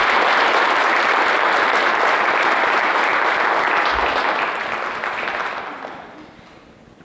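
Audience applauding, a steady clatter of clapping that fades out near the end.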